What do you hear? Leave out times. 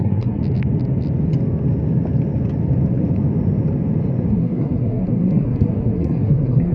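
Steady jet engine and airflow noise heard inside a jet airliner's cabin during the climb after takeoff.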